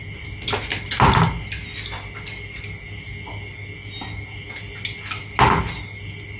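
Water splashing in a plastic basin as a hand handles a rubber-band paddle boat and its stick paddles churn the surface, with two louder splashes, about half a second in and near the end, and smaller ones in between.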